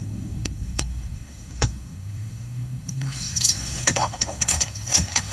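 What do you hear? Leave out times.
Metal keys clinking and jangling inside a car cabin: scattered single clicks.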